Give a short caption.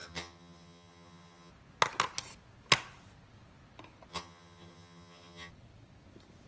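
Small plastic makeup cases and lipstick tubes being handled by a toddler: a scatter of short sharp clicks and clacks.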